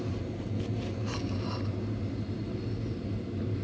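Steady low hum of room noise, with a couple of faint soft rustles between one and two seconds in.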